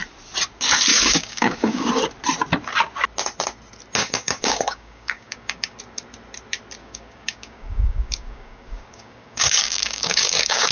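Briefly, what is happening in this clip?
Toy packaging being opened by hand: tearing and crinkling of wrapping in several bursts, with many small sharp clicks and cracks in between.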